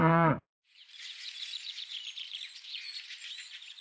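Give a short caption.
A run of animal calls: Canada geese honking briefly.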